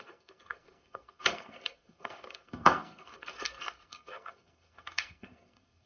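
Metal hand tools and small machine parts clinking and clattering as they are handled, with two sharper clanks about one and two and a half seconds in.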